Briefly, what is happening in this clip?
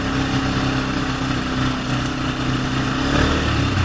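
ATV engine running, its pitch dipping and rising a few times as the throttle changes while riding.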